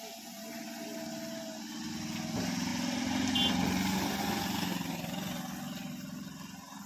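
A small van's engine grows louder as it drives past close by on a rough dirt road, peaks about halfway and then eases off. There is a brief high chirp about three seconds in.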